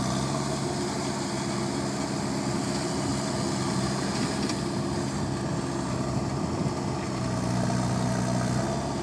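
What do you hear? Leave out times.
Diesel engine of a JCB 3DX backhoe loader running steadily at a near-constant speed.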